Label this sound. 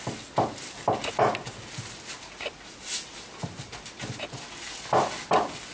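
kneading food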